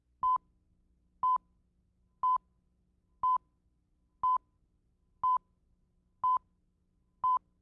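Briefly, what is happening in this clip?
Tape countdown-leader beeps.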